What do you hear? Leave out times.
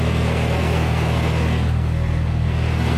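Mercedes-Benz Antos 1833's 10.7-litre six-cylinder diesel running at low revs, a steady drone heard inside the cab.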